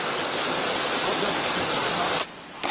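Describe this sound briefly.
A steady hiss.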